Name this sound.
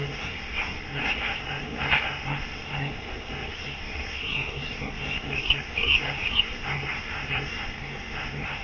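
bird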